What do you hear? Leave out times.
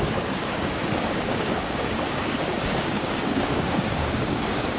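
Water spilling over a small weir into a concrete channel and churning in the pool below: a steady, loud rush. The stream is running high with meltwater.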